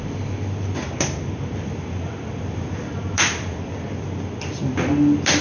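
Trading cards being tapped and laid down on a playmat: a few sharp clicks, the loudest about three and five seconds in.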